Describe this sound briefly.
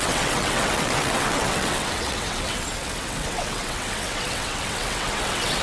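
Wind rumbling on the microphone over sea water washing and lapping.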